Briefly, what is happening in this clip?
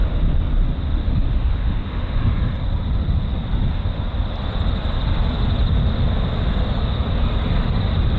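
Steady low rumble of a distant freight train's diesel locomotives approaching, with a steady high-pitched hum above it.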